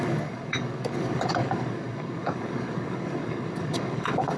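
Wooden spatula knocking and scraping against a frying pan and a ceramic plate as cooked prawns are moved onto the plate: scattered sharp taps with a short ring, the loudest cluster near the end.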